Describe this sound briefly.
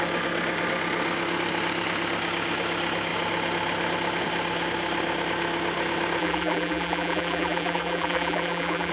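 Terex/Fermec backhoe loader's diesel engine idling steadily.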